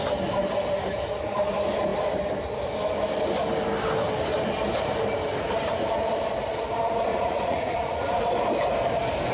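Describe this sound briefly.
A Class 450 Desiro electric multiple unit passes close by.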